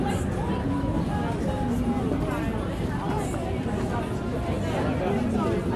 Real Food Market, Southbank, London, UK - Real Food Christmas Market
Walking around the food market.
Zoom H4n